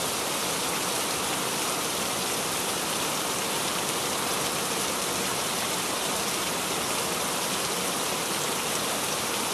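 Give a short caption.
Steady rain falling, an even hiss of many drops that does not change.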